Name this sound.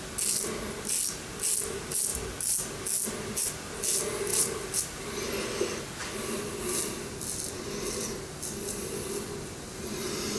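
safety razor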